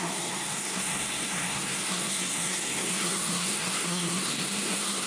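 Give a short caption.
BOPP tape slitting machine running.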